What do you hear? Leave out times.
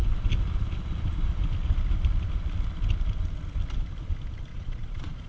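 Harley-Davidson touring motorcycle's V-twin engine running at road speed, a steady low rumble mixed with wind rush over the windshield.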